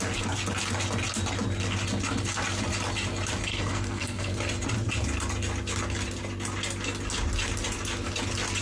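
Wire whisk beating a runny egg, sugar and oil batter in a ceramic bowl: quick, irregular clicking and scraping of the wires against the bowl, over a steady low hum.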